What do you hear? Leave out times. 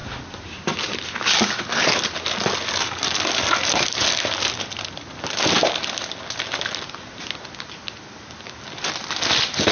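Clear plastic wrapping crinkling as it is handled, in several bursts of rustling.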